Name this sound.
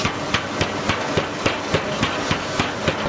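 forging hammer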